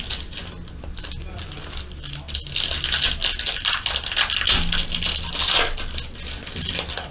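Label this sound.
card pack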